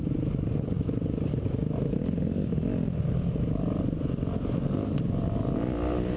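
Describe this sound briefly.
Dirt bike engine under way on a trail, its revs rising and falling constantly, heard close up from a helmet-mounted camera.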